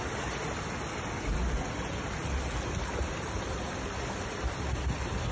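Fast-flowing floodwater rushing along a flooded street: a steady rushing noise, with a few brief low thumps in the middle and near the end.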